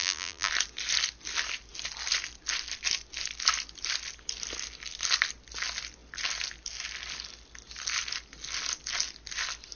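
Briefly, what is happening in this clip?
Sea squirt bibimbap of rice and raw vegetables being stirred and mixed with a spoon in a glass bowl.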